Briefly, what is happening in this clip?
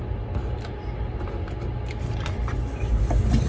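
BIC Wite-Out EZ Correct correction tape dispenser drawn across paper, giving faint scratchy rasps and small clicks as the tape is laid down.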